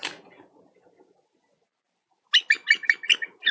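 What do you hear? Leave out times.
Bald eagle calling in two bursts of rapid, high, piping chatter, about eight quick notes each, with rustling in the nest beneath.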